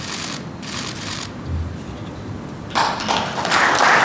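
Audience applause breaking out about three seconds in and swelling, after three short, sharp bursts of noise in the first second and a half.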